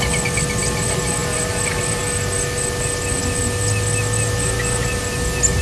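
Outdoor bush ambience: a low steady rumble and a faint hum, with faint high chirping repeating a few times a second, from an insect or a bird.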